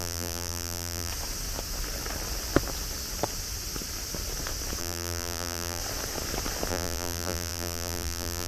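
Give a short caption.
Steady hiss of rain with scattered sharp drips and taps, and a walker's footsteps.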